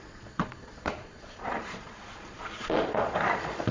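About five sharp knocks spaced irregularly, with faint soft rustling between them.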